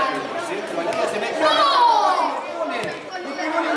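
Players and spectators at a football match shouting and chattering over one another, with one loud shout about halfway through.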